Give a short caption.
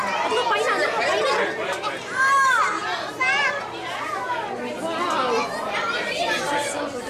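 Several people talking at once, with children's high voices among them.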